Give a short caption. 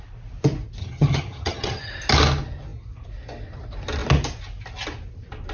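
Black metal wire wreath forms clattering on a tabletop as they are handled and set down: a few sharp knocks.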